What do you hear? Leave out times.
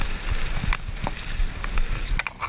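Mountain bike ridden fast on a rough trail, heard through an action camera: wind buffets the microphone with a low rumble while the tyres and bike rattle, with many sharp clicks and knocks over the ground.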